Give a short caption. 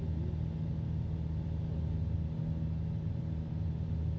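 Steady drone of a single-engine light aircraft's engine and propeller at cruise, heard from inside the cockpit.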